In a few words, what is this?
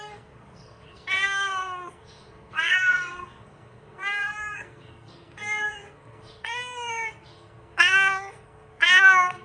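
cat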